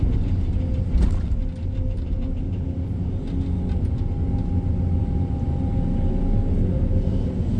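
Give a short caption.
Sany 305 excavator's diesel engine running steadily under working load.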